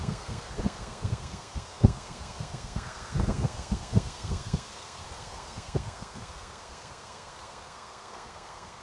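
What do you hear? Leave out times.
An Arabian horse's hooves thudding dully and unevenly on a sand arena surface as it is ridden. Leaves rustle in the wind behind.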